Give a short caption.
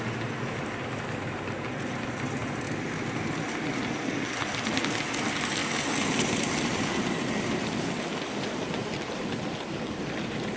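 Model train running on the layout's track.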